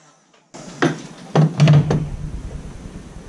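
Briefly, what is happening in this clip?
Heat 'N Strip heat gun running steadily, its fan motor giving a level hum over a rush of air, while it heats lure tape on a spoon.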